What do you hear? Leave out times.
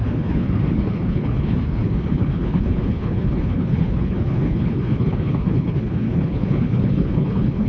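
Molli 900 mm narrow-gauge steam locomotive 99 2324-4 pulling away with a train.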